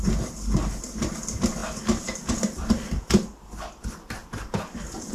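Dry flour and salt being stirred in a stainless steel mixing bowl: faint, irregular taps and scrapes of the utensil against the bowl.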